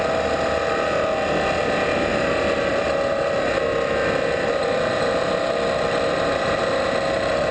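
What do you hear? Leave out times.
Motorcycle engine running steadily at cruising speed on a gravel road, its tone wavering a little with the throttle, over a low rush of wind and road noise.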